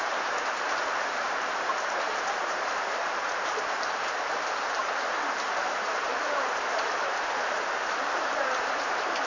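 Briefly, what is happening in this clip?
Heavy rain falling steadily on pavement and foliage, a constant even hiss with scattered drip ticks.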